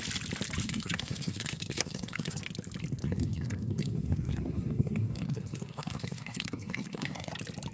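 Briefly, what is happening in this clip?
Water pouring and dripping out through a fine-mesh hand net lifted from a pond, splashing into the water below.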